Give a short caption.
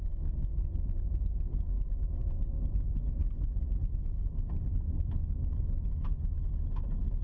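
Car driving on a dirt road, heard from inside the cabin: a steady low rumble of engine and tyres.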